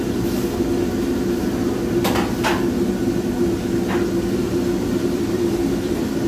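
Steady rumble of a commercial kitchen's exhaust hood and gas wok burners, with three sharp metal clanks of a utensil against a wok about two, two and a half and four seconds in.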